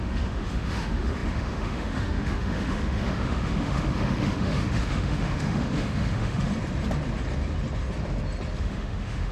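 Freight train wagons rolling past at close range: a steady heavy rumble of wheels on rails, with clicks as the wheels cross rail joints.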